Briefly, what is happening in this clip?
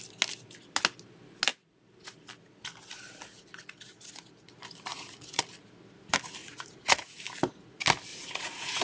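Rigid plastic card holders (top-loaders) and card sleeves being handled and stacked: an irregular run of light plastic clicks, clacks and crinkles.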